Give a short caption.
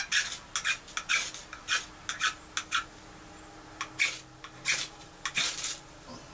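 A knife scraped again and again down a small ferrocerium (ferro) rod to throw sparks onto tinder: about fifteen short, sharp rasps, irregularly spaced. The tinder is not catching, and the small rod is a struggle to get sparks from.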